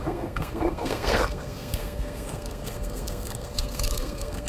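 Small irregular clicks and taps from handling a miniature camera model, a replica of the Canon 1D X Mark II, over a faint steady hum.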